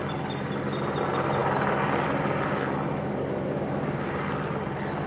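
Helicopter hovering overhead: a steady drone of rotor and engine that swells slightly about one and a half seconds in.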